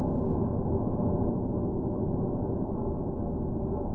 Good Vibrations, Bentonville, Arkansas, USA - Coler Bridge
Geophone recording from a bridge that suspends above the Good Vibrations Trail in Coler Mountain Bike Reserve.